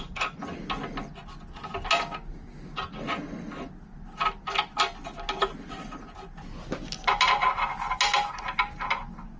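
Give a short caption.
Steel clamping hardware (toe clamps, studs, nuts and riser blocks) clinking and clicking as it is handled and fitted into the T-slots of a milling machine table. Scattered sharp metal clicks.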